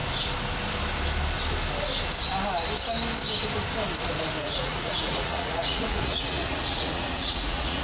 sounds right in the center of a small town. There is a restaurant in the background, someone is renovating next door, birds are singing, and somewhere a child is crying.
record by my phone poco f2